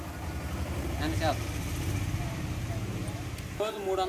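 A steady low motor rumble, like an engine idling, with a brief voice fragment about a second in.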